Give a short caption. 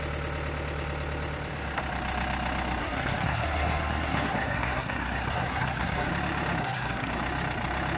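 Diesel engine of an Iveco light truck converted into a forklift, running steadily at low revs.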